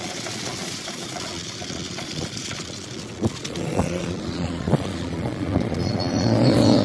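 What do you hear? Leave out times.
Dump truck's diesel engine running as crushed stone pours out of its raised tipper bed onto the road, a continuous rattling rush of rock.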